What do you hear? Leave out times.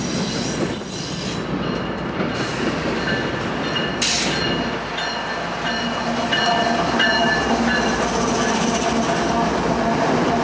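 Horn of a Norfolk Southern GE ES44AC locomotive leading a train of empty crude-oil tank cars: a short blast.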